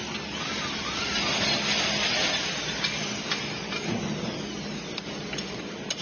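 Steady vehicle-engine rumble with a low hum. A few short clicks come about two and a half, four and a half and five and a half seconds in.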